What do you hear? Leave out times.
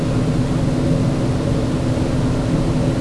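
Steady machine-like hum and hiss.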